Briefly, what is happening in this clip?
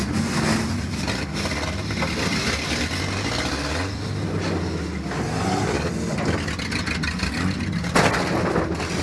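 1997 Ford Ranger's engine running and revving up and down repeatedly, heard from inside the cab, with frequent knocks and bangs of the truck's body on top.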